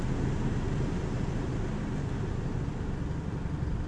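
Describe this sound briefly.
Isuzu KB300's 3.0 turbo-diesel engine and exhaust heard from beneath the pickup while it is driven.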